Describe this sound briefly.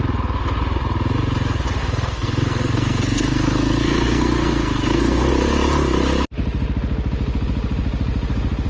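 Dirt bike engine running on a rocky trail, with clatter from the bike over rough ground.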